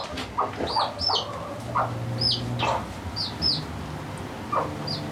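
Bantam chicks peeping: high, falling cheeps, mostly in pairs, about once a second. A hen's short, lower clucks come in between.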